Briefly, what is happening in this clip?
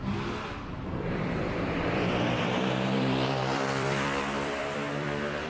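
A motor vehicle's engine passing close by on the street.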